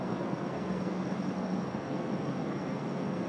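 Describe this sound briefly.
Steady loud drone of heavy industrial machinery.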